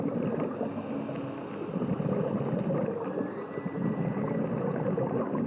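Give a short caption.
Scuba diver's regulator breathing and exhaled bubbles, heard underwater.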